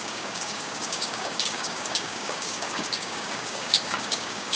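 Steady rain falling, with many small, irregular drop taps scattered through it.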